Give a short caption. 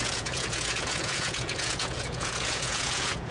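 A sheet of aluminium foil crinkling and rustling as it is handled by hand.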